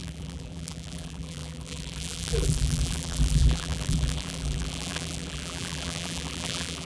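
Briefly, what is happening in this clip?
Coconut milk and rice boiling in green bamboo tubes over an open wood fire, sizzling and spitting where it bubbles over onto the hot bamboo, with the crackle of the burning logs.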